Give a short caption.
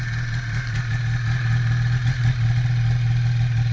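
Polaris Indy 500 snowmobile's two-stroke twin engine idling steadily while the sled stands still.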